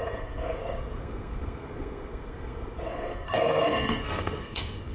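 Telephone bell ringing in a double-ring pattern: two short faint rings, a pause of about two seconds, then a louder ring. A single sharp click follows near the end.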